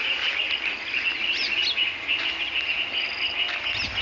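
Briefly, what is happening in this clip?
A dense, unbroken chorus of high chirping birds.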